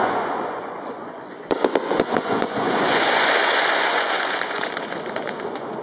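Fireworks going off: a loud bang at the start that fades out, then about six sharp reports in quick succession around one and a half seconds in, followed by a long rushing noise as gold shells burst and trail.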